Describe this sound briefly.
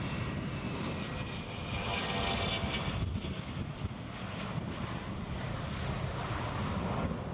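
Jet airliners' engines on the runway in a few edited passes.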